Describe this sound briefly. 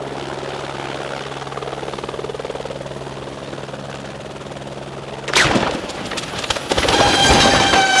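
Helicopter hovering with a steady rotor and engine drone.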